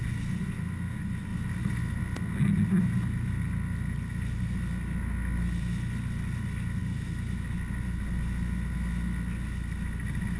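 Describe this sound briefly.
Motor yacht running under way: a steady low engine drone with the rush of water along the hull.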